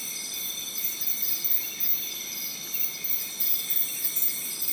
Iracambi - infinte night
recorded at Iracambi, a NGO dedicated to protect and regrow the Atlantic Forest